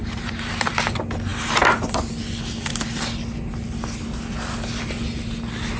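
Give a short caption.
Paper pages and inserts of a handmade junk journal being handled and turned.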